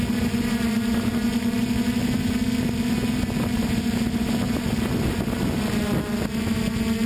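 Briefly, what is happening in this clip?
A DJI Flame Wheel 450 quadcopter's brushless motors and propellers, heard from a camera on the frame during flight: a steady, loud buzzing hum.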